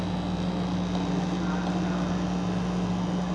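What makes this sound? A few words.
electrical equipment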